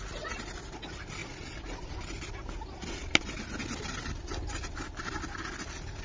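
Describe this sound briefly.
Coloured pencil scratching across paper in quick, repeated shading strokes.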